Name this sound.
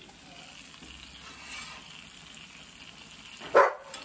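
sizzling food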